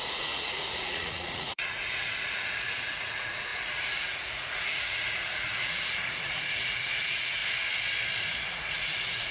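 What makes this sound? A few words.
jet airliner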